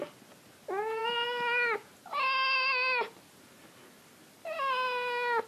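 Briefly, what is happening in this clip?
A whippet singing on its own.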